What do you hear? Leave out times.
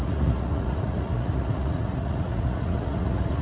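Cabin noise of a Fiat Panda at high motorway speed, about 140–170 km/h: the engine runs hard at around 4,000 rpm under a steady, loud rush of wind and tyre noise.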